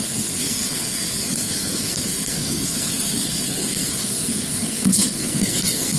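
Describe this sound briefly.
Wood campfire burning.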